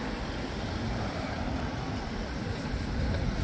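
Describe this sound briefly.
Steady city road traffic noise, the rumble of passing cars and buses.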